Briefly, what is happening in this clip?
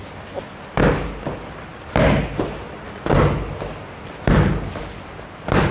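Boxing-gloved punches landing on a trainer's padded focus mitts.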